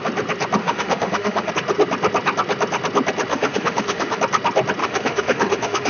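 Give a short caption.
Electric domestic sewing machine stitching steadily at a fast, even rate through a card bookmark.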